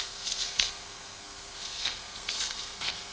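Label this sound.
rustling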